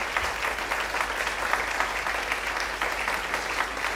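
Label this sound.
audience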